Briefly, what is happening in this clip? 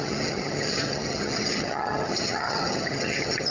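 Puppies about six weeks old playing and wrestling, giving a few short yips and grunts.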